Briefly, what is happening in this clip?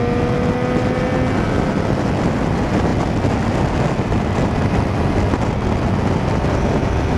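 Motorcycle riding at highway speed, heavy wind rush on the rider-mounted microphone over the engine.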